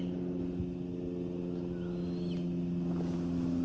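Narrowboat engine idling with a steady, even hum. Birds chirp faintly, and there is one sharp click near the end.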